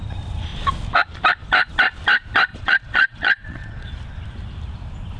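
Turkey yelping: a series of about nine evenly spaced yelps, starting about half a second in and lasting about two and a half seconds.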